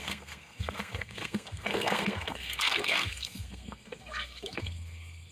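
Water splashing and sloshing in a small flooded hole in a mud bank as hands grope in it for a fish, with the loudest splashes about one and a half to two and a half seconds in.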